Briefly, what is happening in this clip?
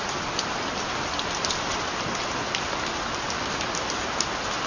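Steady hiss sprinkled with many small irregular ticks, rain-like in character.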